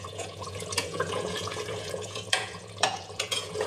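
Steel ladle stirring mutton pieces in thick gravy in a pressure cooker pot, scraping and knocking against the metal about five times, while the leftover water sizzles off.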